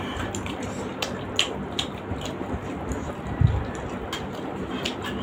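Close-up eating sounds: scattered wet mouth smacks and chewing clicks as steamed momo dumplings are chewed and handled by fingers, a few of them louder, over a faint steady hiss.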